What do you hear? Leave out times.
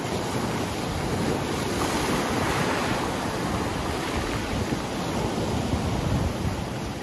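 Sea surf breaking around boulders and washing up over a pebble beach.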